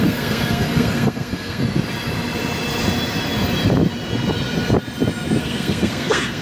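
Freight train's cars rolling past: a steady rumble of steel wheels on the rails, with a few sharp clanks.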